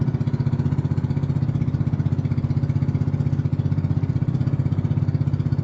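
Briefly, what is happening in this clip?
Small boat's engine running steadily under way: a loud, even, low drone with a fast regular pulse.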